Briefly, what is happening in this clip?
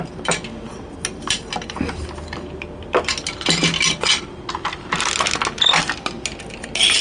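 Hard plastic parts of a Transformers Powermaster Optimus Prime toy clicking and knocking as the trailer is handled, turned and set against a tape measure.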